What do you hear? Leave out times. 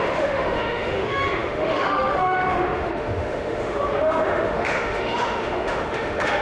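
Voices shouting from a distance in a large echoing hall.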